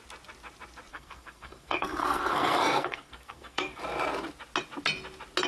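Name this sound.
wood fire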